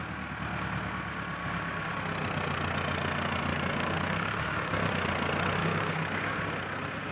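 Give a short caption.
Massey Ferguson 385 tractor's four-cylinder diesel engine running as the tractor pushes soil with its front blade, its note swelling and easing with the load.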